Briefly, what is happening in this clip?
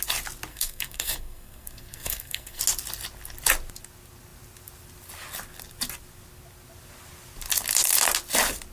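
Hands squeezing and kneading clear slime mixed with eyeshadow, giving a string of sharp wet pops and clicks.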